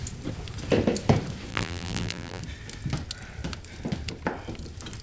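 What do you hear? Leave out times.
Irregular clinks, knocks and scrapes of kitchen utensils and dishes being handled, as in stirring or serving at a table, over a low steady rumble.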